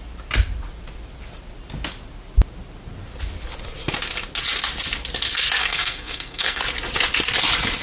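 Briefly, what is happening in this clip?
A few light clicks.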